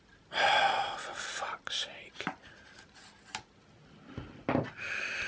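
A man's exasperated breathy sighs and groans, with stiff card stock clicking and rustling in his hands as he tugs at a card envelope; a few sharp clicks come in the middle.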